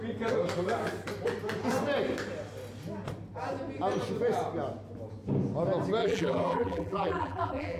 koeln, luebecker str, italian bar - closing time
31.01.2009 1:50, trattoria celentano, nice italian restaurant bar, it's late, closing time, voices
Köln, Deutschland, 31 January 2009